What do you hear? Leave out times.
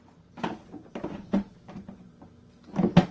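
Hollow plastic knocks and clunks of a Bissell Big Green carpet cleaner's water tank being handled and seated onto the machine's body.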